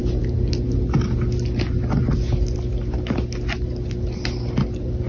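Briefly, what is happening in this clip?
A puppy gnawing and licking at a knot hole in a hardwood floorboard: scattered sharp clicks of teeth on wood over a steady low hum.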